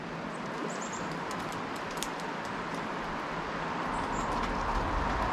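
Steady outdoor rushing noise that slowly grows louder, with a few faint, short, high bird chirps and some light taps.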